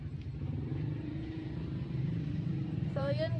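Engine of a motorcycle-and-sidecar tricycle running at a steady speed, heard from aboard as a constant low hum. A woman starts talking near the end.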